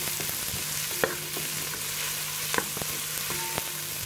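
Chopped red onions sizzling in hot oil in a stainless steel pot while a wooden spoon stirs them. The spoon scrapes and taps against the pot several times.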